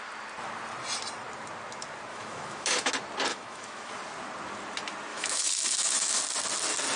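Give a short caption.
A sharp knock or two.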